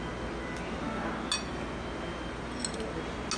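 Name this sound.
spoon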